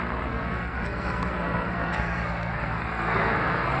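A helicopter running: a steady drone with a fast, even low pulsing from the rotor.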